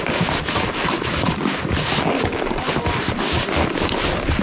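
Horses' hooves clopping at a walk on a dirt and rock trail: an uneven run of knocks and scrapes, several a second.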